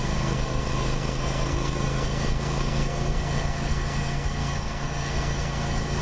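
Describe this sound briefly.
Triumph Speed Twin 1200's 1200cc parallel-twin engine running steadily through its stock exhaust.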